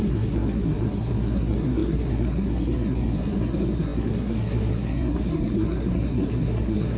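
Steady low background hum and rumble, with no distinct events.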